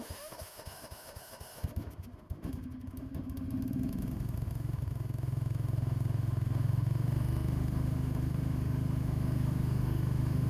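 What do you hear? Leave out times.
A 16 hp Tecumseh OH160 single-cylinder engine on a Sears Suburban lawn tractor being cranked by its starter.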